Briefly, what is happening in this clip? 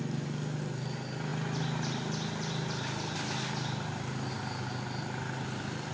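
Outdoor ambience of birds and insects.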